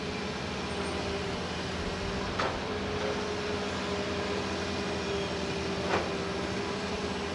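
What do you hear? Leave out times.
Hitachi and Kobelco hydraulic excavators digging: diesel engines running under load with a steady whine over the rumble, and scattered sharp clanks and knocks from the buckets and machines.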